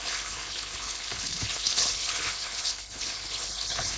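Grated apple and lumps of jaggery sizzling in a nonstick wok while being stirred with a spatula: a steady frying hiss with a few soft scrapes of the spatula on the pan, as the jaggery is worked in to melt into the apple halwa.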